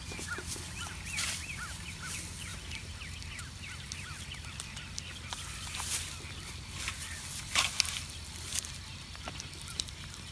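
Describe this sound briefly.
Farmyard poultry calling over and over in the background.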